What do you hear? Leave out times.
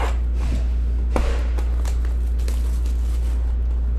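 Plastic shrink wrap on a trading-card box being slit and torn off, with crinkling of the wrapper and the handling of the cardboard box and foil packs.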